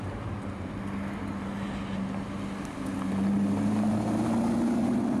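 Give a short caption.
Sports car engines revving and accelerating hard along a street.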